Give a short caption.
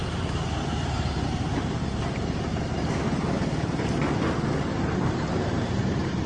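A vehicle engine running steadily under a constant noisy rumble.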